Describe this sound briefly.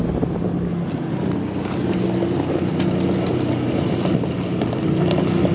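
Off-road vehicle engine running steadily while driving, its pitch rising and falling slightly, under loud wind noise buffeting the microphone.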